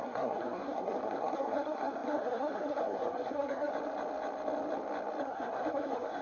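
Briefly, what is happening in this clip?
Miniature railway train running steadily along the track, its locomotive and wheels making a continuous mechanical running noise.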